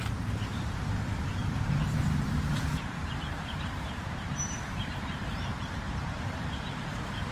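Outdoor ambience of a steady low rumble, a little louder for a second or so about two seconds in, with many faint, short bird chirps scattered through it.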